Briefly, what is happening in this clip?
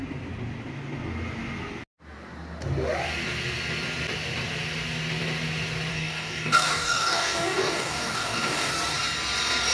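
Homemade table saw, a circular blade set through a wooden bench and driven by an electric motor underneath, running steadily while it rips a thick solid-wood plank lengthwise.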